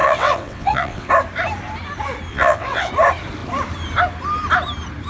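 A dog barking and yipping over and over in short, high-pitched yelps, about two a second with brief pauses.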